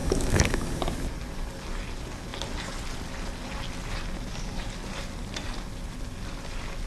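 Kitchen cooking sounds: a knock about half a second in, then many small scattered crackles and taps over a faint hiss.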